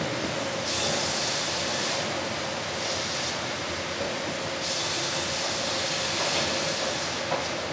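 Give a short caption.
McDonough band headrig and log carriage at work: the carriage runs back and forth on its rails while the band saw cuts.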